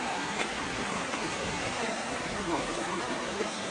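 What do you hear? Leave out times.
Steady wash of sea surf breaking on a sandy beach, with faint voices in the background.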